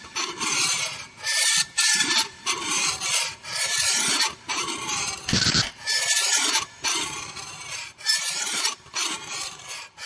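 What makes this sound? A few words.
footsteps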